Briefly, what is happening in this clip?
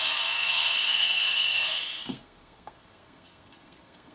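Cordless electric screwdriver with a 2 mm hex bit running steadily with a high whine as it backs out the small pinch bolts on an RC shock absorber.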